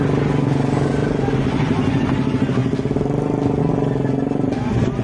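Small motorcycle engines running close by, a steady low drone.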